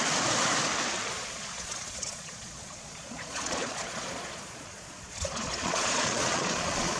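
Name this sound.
waves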